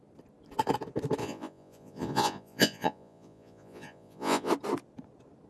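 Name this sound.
cutlery on plate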